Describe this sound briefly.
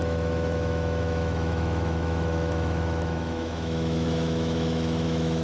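Piston engine and propeller of a small high-wing single-engine plane droning steadily in cruise, heard inside the cabin.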